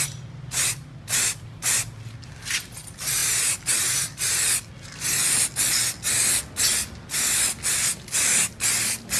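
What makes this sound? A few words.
spray can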